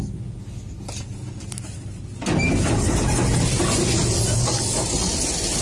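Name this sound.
elevator door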